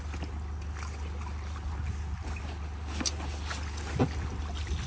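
Steady low hum of the tow vehicle's idling engine, with scattered small knocks and one louder thump about four seconds in as a man clambers up into the inflatable boat on its trailer.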